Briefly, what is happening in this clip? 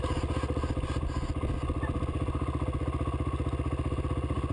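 Trail motorcycle engine running loud.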